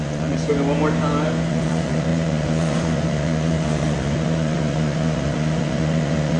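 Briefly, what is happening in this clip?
Steady, loud machine drone with a low hum of several fixed pitches, typical of the furnace and glory-hole blowers in a glassblowing studio.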